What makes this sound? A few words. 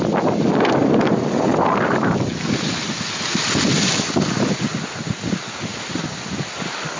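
wind noise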